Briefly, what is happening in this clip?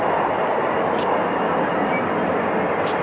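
Steady engine noise of a landing jet airliner, holding an even level throughout, with a few faint ticks over it.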